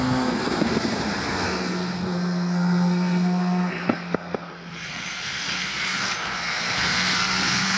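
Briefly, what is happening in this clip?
Race car engines on a hill climb, one car after another, each pulling hard with the pitch climbing through a gear and dropping sharply at each upshift or lift for a bend. The loudest stretch is a high, steady engine note past the two-thirds mark.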